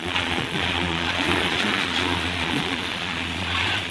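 High-pressure water jet from a pressure-washer hose spraying onto a car's body, a steady hiss of spray and splashing, with a steady low hum underneath.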